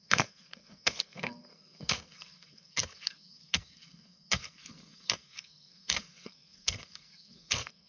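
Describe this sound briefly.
Steady high-pitched insect noise throughout.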